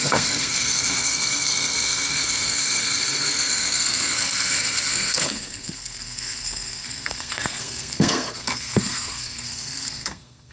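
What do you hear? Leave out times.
Rowe record jukebox's changer mechanism cycling to play a record.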